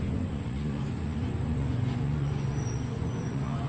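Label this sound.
vehicle engine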